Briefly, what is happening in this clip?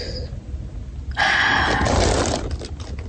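A boy sighing.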